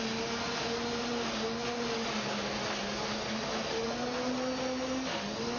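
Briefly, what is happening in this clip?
Countertop blender running at full power, crushing ice into a coffee frappé with milk, espresso and frappé powder.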